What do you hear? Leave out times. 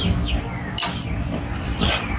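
Birds chirping faintly and on and off, with a few light clicks and knocks of tools being handled.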